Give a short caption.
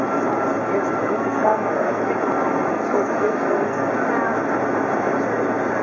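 Steady engine and airflow noise inside an airliner cabin in flight, an even rush at a constant level with a few faint steady tones.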